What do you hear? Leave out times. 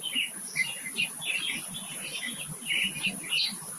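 Small birds chirping in quick, short notes, overlapping and continuous, faint.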